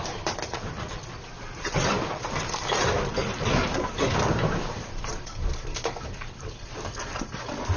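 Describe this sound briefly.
White wire cage panels rattling and clinking as they are handled and snapped together, with irregular clicks and knocks throughout.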